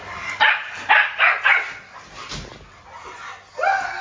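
Dog barking and yelping: four quick, sharp barks in the first two seconds, then a longer yelping call near the end.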